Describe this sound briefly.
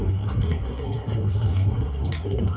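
Close-miked chewing of a mouthful of soft khichdi, with many small wet mouth clicks. Fingers squish and mix the food on a steel plate.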